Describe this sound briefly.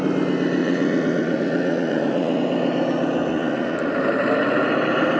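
Remote-controlled scale MAN 8x8 dump truck driving, giving a steady diesel-like engine drone that rises and falls slightly in pitch as it moves.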